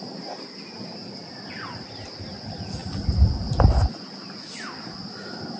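Steady high-pitched drone of insects, with a few short falling bird calls. A brief low rumble about three and a half seconds in is the loudest thing.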